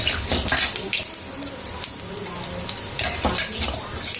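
Panch phoron seeds sizzling in hot oil in a metal kadai, with a metal spatula stirring and scraping them around the pan and making frequent small clicks. This is the tempering stage, with whole spices frying in oil.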